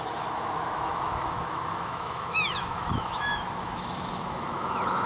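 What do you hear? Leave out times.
Outdoor ambience with scattered short high chirps and a few low bumps.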